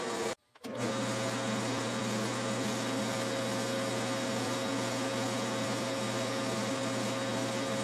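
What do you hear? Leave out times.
Clausing metal lathe running steadily while a boring bar, fed by hand on the compound rest, cuts a 3-degree internal taper in a metal hub.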